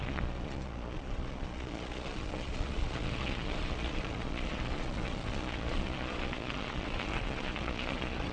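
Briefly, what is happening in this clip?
Bicycle ride heard through a mounted action camera: wind rushing over the microphone and the tyres rolling on the path make a steady rush with many small ticks in it, swelling and easing a little.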